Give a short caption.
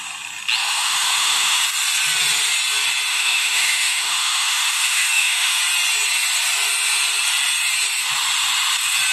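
Angle grinder with a cutting disc cutting through rusted steel truss members, a steady high grinding whine.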